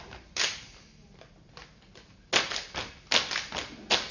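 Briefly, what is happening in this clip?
Saman dance body percussion: a row of kneeling dancers clapping their hands and slapping their bodies in unison. The claps and slaps come in quick rhythmic flurries, broken by a couple of short pauses.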